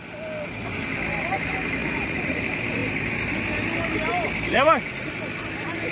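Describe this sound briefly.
A small hatchback's engine revving steadily, growing louder, as the car's wheels spin in deep mud while it is pushed.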